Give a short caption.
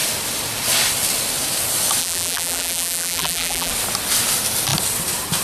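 Steady spray of water and cleaning solution from a soft-wash nozzle onto clay barrel roof tiles, swelling louder at times as the stream moves.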